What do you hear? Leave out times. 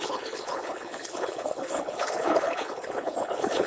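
600-grit sandpaper rubbed by hand along a steel katana blade.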